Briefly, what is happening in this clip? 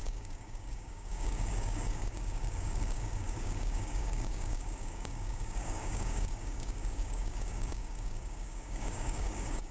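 Inside a car driving on snow-covered streets: a steady low rumble of the engine and tyres on packed snow, with an even hiss of road noise above it.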